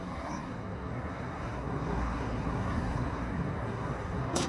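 Steady engine rumble, swelling a little midway, with one sharp click about four and a half seconds in as a small hinged metal cover over the tractor's dashboard switch panel is worked by hand.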